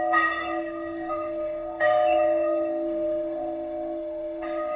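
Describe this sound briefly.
Church bells ringing.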